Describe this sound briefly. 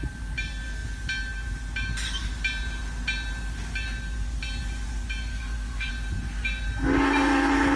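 Steam locomotive 4960, a 2-8-2 Mikado, moving slowly with its bell ringing steadily over a low rumble.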